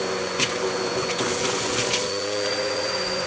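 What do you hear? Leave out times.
Bissell PowerForce upright vacuum running through its hose and crevice tool, sucking up a pile of dust, lint and paper scraps from carpet. The motor hum dips in pitch and recovers several times as the nozzle works into the debris, with crackles and ticks of bits rattling up the hose.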